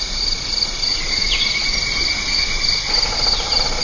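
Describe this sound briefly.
Early-morning outdoor ambience fading in from silence: a steady high-pitched insect trill with scattered short bird chirps.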